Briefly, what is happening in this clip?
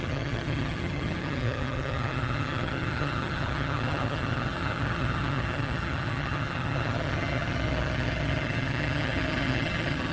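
Motorcycle engine running along a dirt track.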